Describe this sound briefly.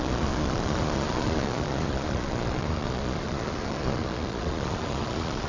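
Ocean surf surging and breaking against a rock ledge directly below.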